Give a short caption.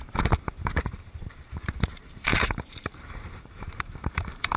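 Footsteps on sandy ground and the rustle and knock of nylon leashes and clips handled close to a body-worn camera: irregular crunches and thumps.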